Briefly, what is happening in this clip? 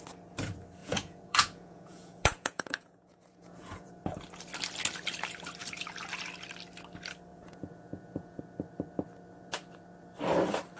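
Cereal poured into a metal pan in rattling bursts.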